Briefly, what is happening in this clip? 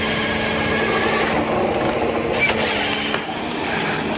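Ponsse forestry harvester running with a steady engine hum, while its harvester head's chain saw cuts through a tree trunk at the base in stretches of louder cutting noise.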